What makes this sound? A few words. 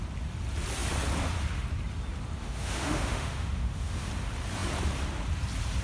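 waves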